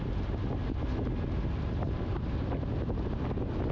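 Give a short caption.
Loud, steady wind buffeting the microphone of a moving motorcycle, with the rumble of the ride underneath.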